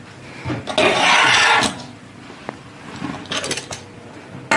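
Kitchen handling noises while börek dough is folded on the table: a loud burst of clattering, scraping noise about a second in, lasting about a second, then a few light taps and clicks.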